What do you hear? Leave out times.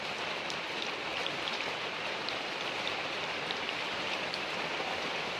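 Sunflower oil heating in a hot kadai, sizzling with a dense patter of fine crackles.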